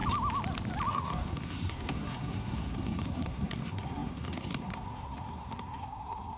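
Ambient sound bed: a steady low rumbling hiss with scattered crackles and a wavering, warbling whistle in the first second or so, slowly fading out toward the end.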